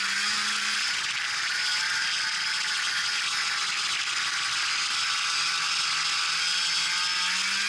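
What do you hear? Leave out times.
Indy Sport 340 snowmobile's two-stroke engine running under way on a trail, its pitch rising and falling several times with the throttle, over a steady hiss of wind and track noise.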